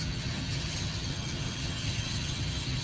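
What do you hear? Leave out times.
A long freight train of open-top hopper cars rolling past at steady speed. Its wheels on the rails make a continuous low rumble with a high hiss and squeal, and occasional clacks over rail joints.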